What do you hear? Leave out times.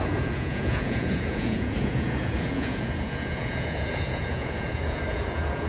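Freight train wagons rolling past close by.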